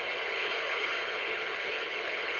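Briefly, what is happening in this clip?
Steady receiver hiss of static from the Uniden Uniace 300 CB base station's speaker as it is switched through the channels.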